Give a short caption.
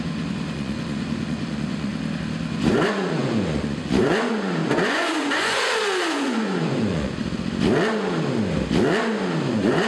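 2014 Yamaha YZF-R6's 599 cc inline-four engine breathing through a full-system titanium Akrapovič exhaust with a conical muffler.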